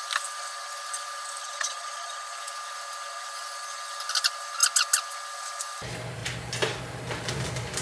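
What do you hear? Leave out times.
Small metal clinks and light knocks over faint room noise.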